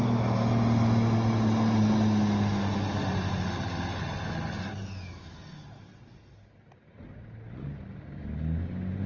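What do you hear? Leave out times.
Semi truck's diesel engine running hard under load as it pulls a weight sled, its pitch holding fairly steady.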